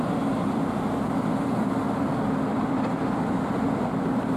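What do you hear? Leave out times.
A fire engine's siren wailing: each cycle rises quickly and falls slowly, over and over.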